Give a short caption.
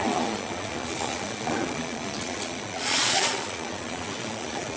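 Assembly-line factory noise.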